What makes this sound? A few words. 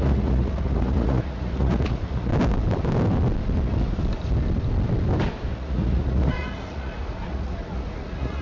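traffic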